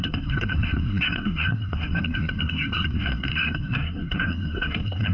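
Pedal go-kart rolling fast over asphalt: a steady rumble from the hard wheels, with frequent rattling clicks from the kart's frame and chain.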